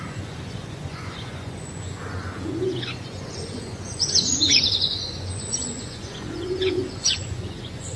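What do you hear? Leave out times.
Outdoor birdsong: small birds chirping and trilling.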